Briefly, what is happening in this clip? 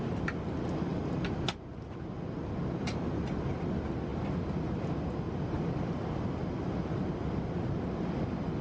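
Steady drone of engine and airflow noise inside an airliner cabin, with a few faint light clicks.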